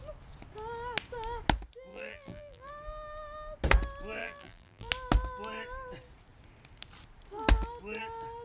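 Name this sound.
axe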